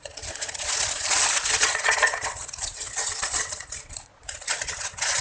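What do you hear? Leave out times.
Thin plastic piping bag crinkling.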